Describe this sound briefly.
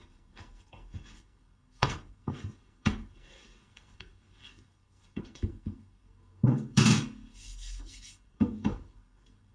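Hands patting and pressing balls of pastry dough flat on a floured wooden board.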